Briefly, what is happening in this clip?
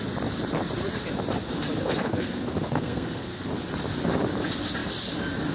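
Passenger train running, heard from the open doorway of a coach.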